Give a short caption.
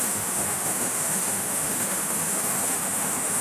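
Sikorsky S-61 helicopter running on the deck before lift-off, its turbines and turning rotor giving a loud, constant high-pitched hiss and whine that holds steady with no change in pitch.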